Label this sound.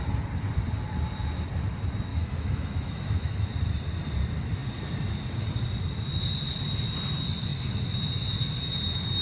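train horn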